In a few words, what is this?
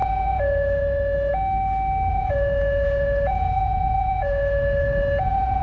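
crossing alarm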